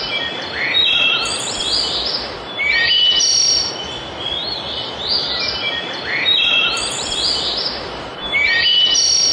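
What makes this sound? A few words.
bird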